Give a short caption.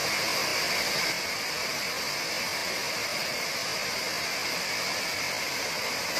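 Wide waterfall in full flood, a broad curtain of muddy river water pouring over a rock ledge.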